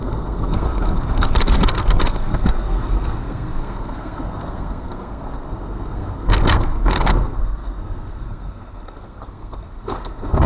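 Car driving on a wet road, heard from inside: steady engine and tyre hum under road noise, with brief loud swishes of noise about one and a half, six and a half and ten and a half seconds in.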